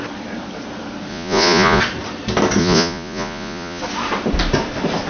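Handling noise from a foam board panel and PVC frame being moved: a sharp knock about one and a half seconds in, then softer clicks and rustles.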